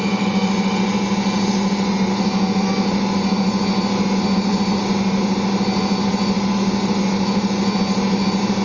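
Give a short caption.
Ankarsrum stand mixer running steadily while kneading bread dough: a constant motor hum as the bowl turns and the roller works the dough against the bowl's edge.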